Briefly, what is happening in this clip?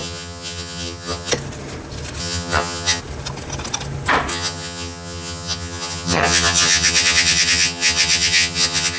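Hand ratchet clicking in quick, even runs while it snugs lug nuts onto a brake-lathe hub adapter plate.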